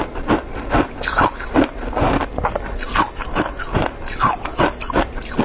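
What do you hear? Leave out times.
Close-miked shaved ice crunching and crackling in a dense, continuous run of small crunches as it is bitten and chewed, and squeezed in a gloved hand in a bowl of passion fruit juice.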